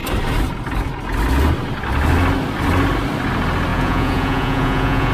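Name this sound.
truck engine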